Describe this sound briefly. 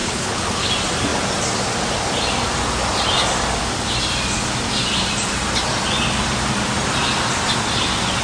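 Small birds chirping outdoors.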